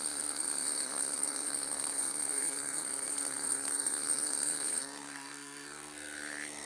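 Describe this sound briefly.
Pneumatic hand machine (air hammer) driving a carbide star chisel against granite, pecking the surface to mimic an axed finish.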